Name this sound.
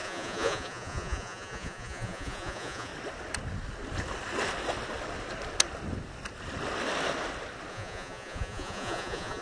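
waves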